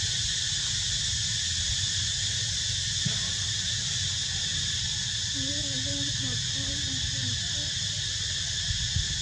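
Steady insect chorus: a continuous, even high-pitched drone of crickets or cicadas, with a faint low wavering sound about halfway through.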